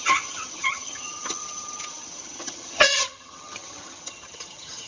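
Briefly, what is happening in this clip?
A quick run of short, squeaky animal calls.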